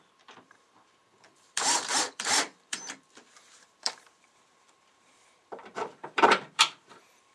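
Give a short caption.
Wooden back panel of a Leslie 147 speaker cabinet rubbing and scraping against the cabinet as it is worked into place, in about five short bouts separated by pauses.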